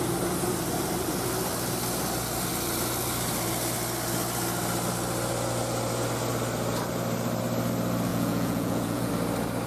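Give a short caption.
Southern Railway 2-8-2 steam locomotive 4501 pulling away with its train.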